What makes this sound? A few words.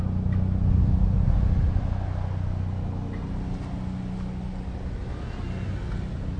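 cat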